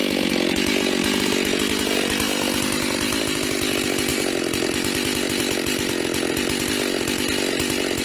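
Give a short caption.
FarmerTec G388 (a clone of the Stihl MS380) two-stroke chainsaw running steadily under load, cutting through a log and taking a round off it.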